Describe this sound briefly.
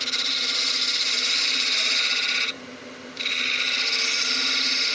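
Wood lathe turning an oak blank.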